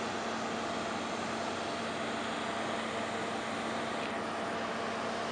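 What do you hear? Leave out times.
Steady mechanical roar with a constant low hum, unchanging throughout.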